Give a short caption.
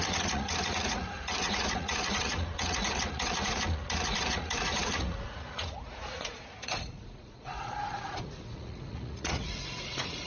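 Automatic jumper-wire insertion machine running, its head cutting, forming and pressing jumper wires into a circuit board.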